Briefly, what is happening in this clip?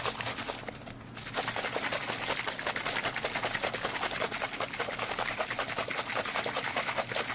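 Plastic shaker cup of protein shake being shaken hard, a rapid, dense rattling that comes in five bursts with brief pauses between them.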